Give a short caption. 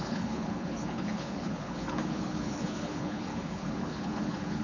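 JCB 3DX backhoe loader's diesel engine running steadily under hydraulic load as the backhoe arm digs and swings a bucket of mud.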